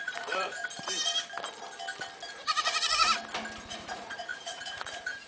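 A herd of goats bleating several times, the loudest a high, quavering bleat about two and a half seconds in. Under the calls runs a steady ringing of goat bells.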